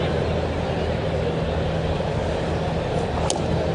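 Steady ballpark crowd murmur with a low hum, heard over a game broadcast, with one sharp click about three and a half seconds in.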